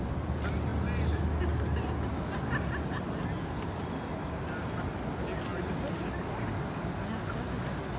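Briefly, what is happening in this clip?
Outdoor riverside ambience.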